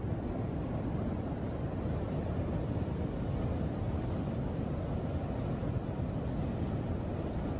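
Muddy floodwater torrent rushing past in a swollen channel: a loud, steady, deep rush of water with no breaks.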